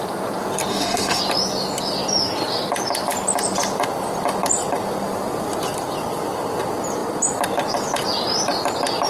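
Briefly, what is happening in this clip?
Small songbirds chirping and calling.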